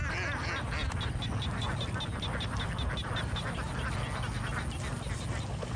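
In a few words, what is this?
duck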